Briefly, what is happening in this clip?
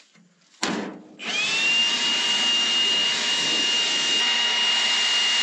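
Milwaukee M18 cordless blower running at full speed, blowing off the combine.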